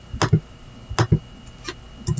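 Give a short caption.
Computer mouse and keyboard clicks: about six short, sharp clicks, several in quick pairs, irregularly spaced, as the refresh button is clicked and an address is typed.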